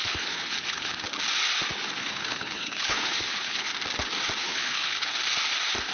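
Aerial fireworks display: several deep booms of shells bursting, a second or so apart, over a continuous crackling hiss.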